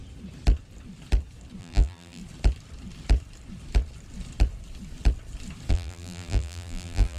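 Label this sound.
music beat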